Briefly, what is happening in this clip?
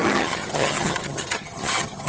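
Skateboard wheels rolling over rough asphalt, a continuous gritty rumble broken by many sharp clacks of the board popping and landing during flatground tricks.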